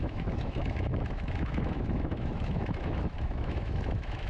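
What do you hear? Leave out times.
Road bike clattering and vibrating over rough cobblestones, with heavy wind buffeting on the camera microphone. A continuous rattle with a deep rumble underneath.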